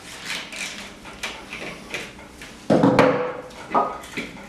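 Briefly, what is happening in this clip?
Hand tools clinking and knocking on the metal of a Jaguar E-type engine's bellhousing as bolts are worked loose: a run of irregular light knocks.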